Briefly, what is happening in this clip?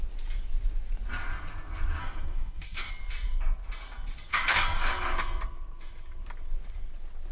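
Wind buffeting the microphone, with a constant low rumble.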